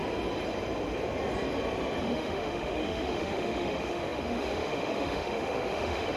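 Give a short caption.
London Underground 1992 Stock Central Line train running into the platform.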